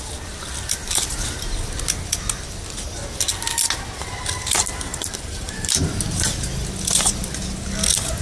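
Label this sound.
carving knife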